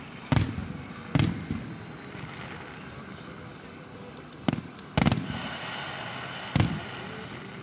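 Aerial fireworks shells bursting: about six sharp booms at uneven intervals, each trailing off in a brief echo, with a lull of a few seconds between the first three and the last three.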